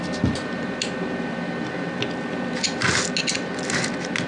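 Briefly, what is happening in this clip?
Metal parts of a lathe chuck clicking, clinking and scraping as they are handled and fitted together by hand.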